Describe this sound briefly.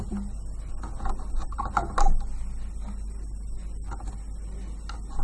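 Small clicks and taps of rubber loom bands being stretched by hand onto the plastic pins of a loom, scattered and faint, over a steady low hum.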